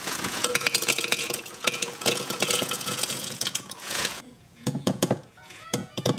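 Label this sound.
blender cup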